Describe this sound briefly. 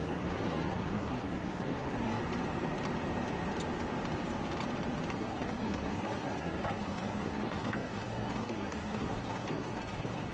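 Vehicle driving on a wet highway: steady engine and tyre noise, with the engine note shifting in pitch now and then and the occasional small click or creak.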